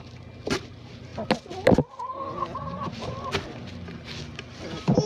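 Backyard hens clucking in short, low calls while they peck at a broken pumpkin, with several sharp pecking knocks. The loudest knock comes about two seconds in.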